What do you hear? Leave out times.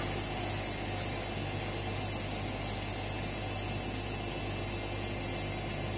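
Indesit front-loading washing machines running mid-cycle.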